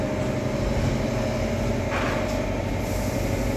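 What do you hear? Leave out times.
White uPVC sliding window sashes and casement doors being slid and swung open and shut, with a sharp clunk each time a sash or door meets its frame or latches, about six in all.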